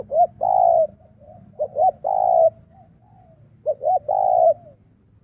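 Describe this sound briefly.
Spotted doves cooing.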